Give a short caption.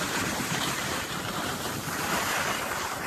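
Wind buffeting the microphone while descending a ski slope, mixed with the hiss and scrape of edges on packed snow.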